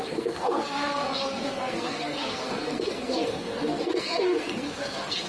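Pigeons cooing, with small birds chirping: short high chirps repeated throughout.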